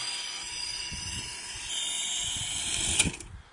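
Electric motor and rotor of a QS8006 large RC helicopter whining as it spools up, the whine rising slightly in pitch and growing louder. About three seconds in comes a sharp clack as the helicopter tips onto its side and the blades strike the ground, and the whine cuts off suddenly.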